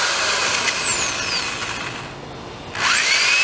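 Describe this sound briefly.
Power drill with a 1/8 inch bit boring a pilot hole into a wooden post.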